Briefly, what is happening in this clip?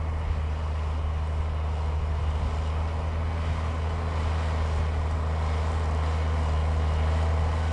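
New Holland T7060 tractor's six-cylinder diesel engine running steadily under ploughing load, growing louder as the tractor approaches.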